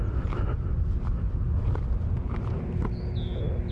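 Suzuki Boulevard C50T motorcycle's V-twin engine running at low speed as it rolls along a gravel road, a steady low rumble mixed with wind noise. A brief high chirp comes about three seconds in.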